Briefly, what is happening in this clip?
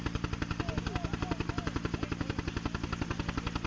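Helicopter approaching to land.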